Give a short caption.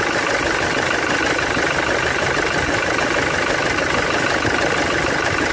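Hyundai Porter II common-rail diesel engine idling steadily with a continuous diesel clatter. The mechanic, listening with a stethoscope probe, traces a small rattle to the timing chain, which he calls loud and says needs re-timing, and also finds a clogged injector.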